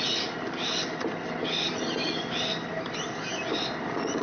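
RC scale crawler creeping slowly over grass and a wooden plank: faint rustling of its tyres on grass, with a cluster of light clicks and knocks near the end.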